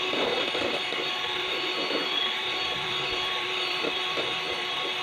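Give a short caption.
Electric hand mixer running steadily, its beaters whipping a white mixture in a stainless steel bowl until stiff.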